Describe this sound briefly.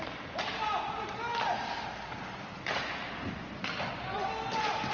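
Ice hockey game heard from the stands of an indoor rink: spectators talking and shouting throughout.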